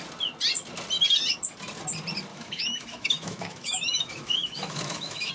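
A room of caged canaries calling and chirping: many short rising and falling notes overlapping, with wings fluttering in the cages.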